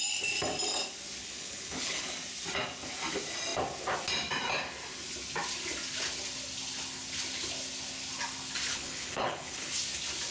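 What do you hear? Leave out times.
Metal clattering and rattling from an oven's pull-out storage drawer. Scattered knocks.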